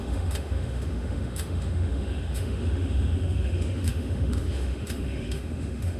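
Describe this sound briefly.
Fingers mixing and scooping rice on a steel plate with small scattered clicks and scrapes, along with chewing, over a steady low rumble.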